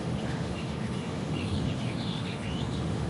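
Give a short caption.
Outdoor park ambience: small birds chirping and singing throughout over a steady low hum.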